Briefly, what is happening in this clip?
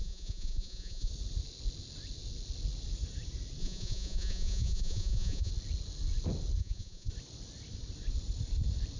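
Steady, high-pitched chorus of summer insects, with an uneven low rumble underneath.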